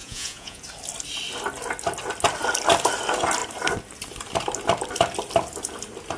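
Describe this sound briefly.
A stone hand grinder rubbed back and forth over a wet grinding stone, crushing seed paste with water.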